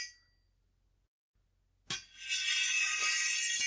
Sound effects > Objects / House appliances
sword small blade slides sound 09202025
slide sword sound inspired by tmnt 2012 or fate stay night heaven feel. recorded from a cleaver slide on a metallic cleaver's flat body.
attack, battle, blade, combat, demonslayer, duel, fate, fight, fighting, karate, katana, knife, kung-fu, light, martialarts, medieval, melee, metal, ninjutsu, samurai, scrape, slide, sword, swords, weapon, weapons